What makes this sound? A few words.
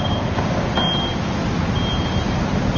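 warning beeper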